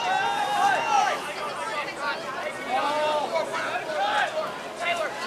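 Voices calling and shouting across an outdoor playing field, with crowd chatter in the background; no words come through clearly.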